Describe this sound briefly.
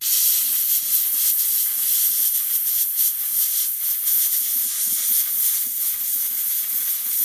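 Air eraser (pencil-sized sandblaster) blasting grit onto the old solder seams of a stained glass lampshade.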